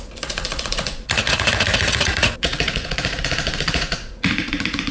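Rapid key presses on mechanical keyboards, switching from one board to another: a custom board with lubed Gateron Ink Black V2 linear switches, a louder, brighter run of clacks from about one to two seconds in, and near the end a deeper clacking from a board with Holy Panda tactile switches.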